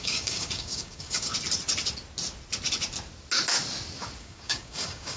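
Handling noise close to the microphone: a string of short scratchy rustles, with a sharper, louder one about three seconds in.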